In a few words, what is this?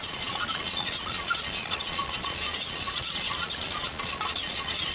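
spoon stirring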